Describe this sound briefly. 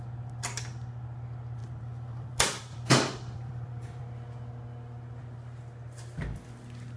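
Steady low electrical hum of switchgear or machinery.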